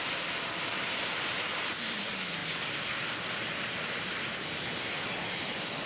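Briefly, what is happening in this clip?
Canadair CT-114 Tutor jets taxiing past, their single J85 turbojet engines whining steadily at taxi power over a broad rush of exhaust noise.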